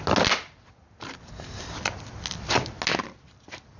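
Skateboard knocking and clacking on a concrete patio during flip-trick attempts: a cluster of loud knocks at the start, then a softer rolling noise with two sharp clacks about three seconds in.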